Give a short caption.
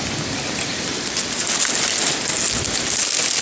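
Dry grass rustling and crackling close to the microphone in irregular bursts, with many small dry clicks.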